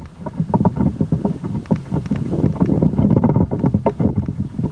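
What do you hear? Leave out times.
Wind buffeting the microphone: a gusty rumble that swells and drops.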